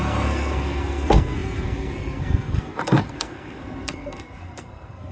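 A 1992 Honda Civic's car door shutting with one loud slam about a second in, over a low rumble that fades after it. A second, softer thud from a door latch follows about two and a half seconds in, then a few light clicks.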